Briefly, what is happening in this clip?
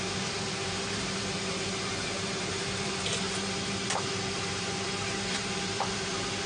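A steady electrical hum with a few fixed tones, over which come a few faint, sharp ticks.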